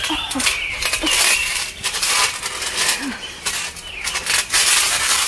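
Soft thuds and rustling of people moving on a backyard trampoline mat, scattered and irregular, with a firmer thump near the end.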